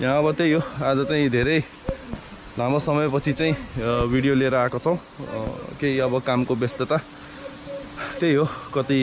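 Steady, high-pitched insect chorus drone running without a break, under a man talking in stretches.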